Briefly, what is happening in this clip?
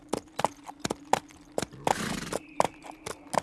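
Horses' hooves clip-clopping at a walk on hard ground.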